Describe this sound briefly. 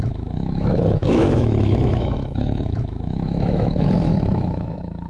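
Tiger roaring: a series of deep, drawn-out roars.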